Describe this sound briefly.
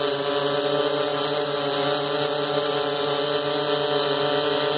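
Blade Chroma quadcopter hovering in place, its four electric motors and propellers giving a steady, unchanging hum.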